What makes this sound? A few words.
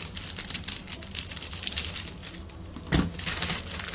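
plastic bag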